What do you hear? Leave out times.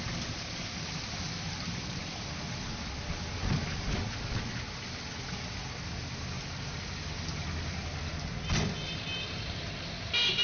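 Heavy rain and spray heard from inside a moving bus, a steady rushing hiss over the bus engine's low rumble.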